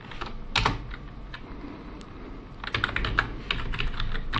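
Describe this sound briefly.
Computer keyboard typing.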